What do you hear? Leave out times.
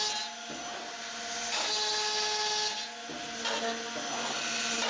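Accu-Systems OHV CNC boring and routing machine working a particleboard panel.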